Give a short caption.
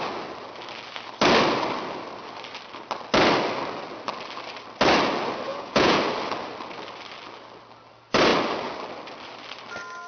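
Aerial firework shells bursting overhead.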